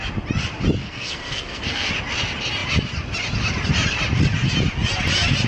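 A large flock of parrots squawking and screeching together in the trees, a dense, continuous racket of overlapping harsh calls. A few short low thumps come through underneath, the loudest about half a second in.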